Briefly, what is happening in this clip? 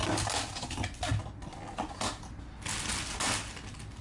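Bowman Chrome trading cards being handled by hand.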